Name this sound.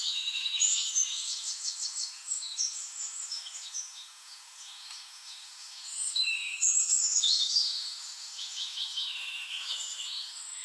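songbird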